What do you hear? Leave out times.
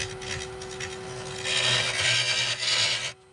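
Lathe gouge cutting a spinning wood-and-resin blank: a scraping, rasping cut that comes and goes in stretches over a steady motor hum.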